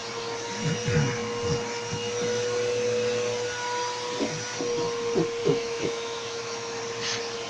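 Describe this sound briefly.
Vacuum cleaner running steadily with a constant motor whine, its hose nozzle pressed against a person's lips.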